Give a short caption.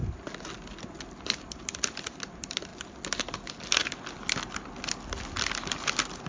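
Plastic cookie pouch and its plastic wrapping crinkling and crackling as they are handled and torn open.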